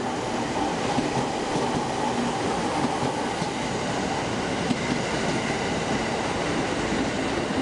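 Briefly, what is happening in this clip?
JR Keiyō Line electric commuter train pulling out of the station and accelerating past.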